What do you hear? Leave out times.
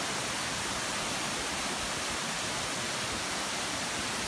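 Waterfall water pouring down rock and splashing below, a steady rushing sound.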